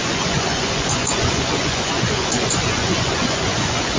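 Two pairs of faint computer mouse clicks, about a second and a half apart, over near silence.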